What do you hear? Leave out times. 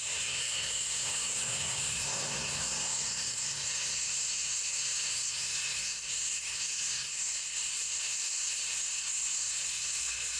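Compressed nitrogen hissing steadily as it is blown through a refrigerator's clogged refrigerant lines to flush them out.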